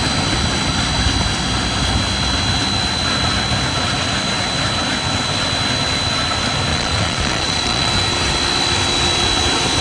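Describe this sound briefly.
Industrial dust extractor running steadily, a rush of air with a high whine as it draws concrete dust through hoses into the dumper's cyclone separator.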